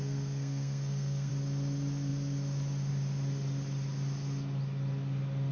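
Aerosol chain wax hissing steadily onto a motorcycle drive chain, cutting off suddenly near the end. A steady low hum runs underneath.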